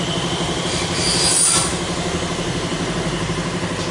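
A brief scraping rasp about one and a half seconds in, from an aluminium frame profile sliding against the metal work table, over a steady low hum.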